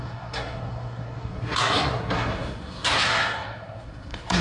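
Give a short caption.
Steel rodeo chute and gate banging and rattling.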